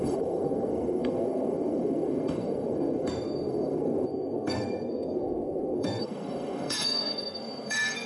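Sledgehammer blows on a handled punch held against red-hot iron on an anvil: about six strikes roughly a second apart, the later ones with a bright metallic ring. A steady roar runs underneath and drops away about five and a half seconds in.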